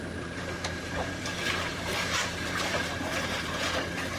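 Water splashing and sloshing in a wolf's plastic water tub as the wolf wades and moves about in it, in short irregular splashes over a steady low hum.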